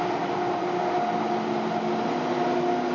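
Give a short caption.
ICE 2 (DB Class 402) train moving slowly along the platform.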